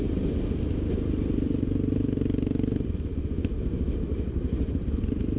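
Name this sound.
ATV engine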